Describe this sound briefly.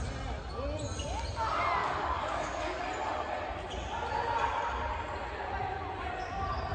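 Basketball being dribbled on a hardwood gym floor during live play, with players' and spectators' voices calling out, all echoing in a large gymnasium.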